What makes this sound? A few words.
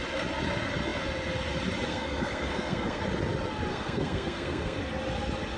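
tractor engine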